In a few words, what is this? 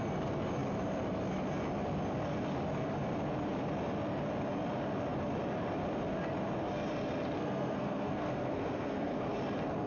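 factory machinery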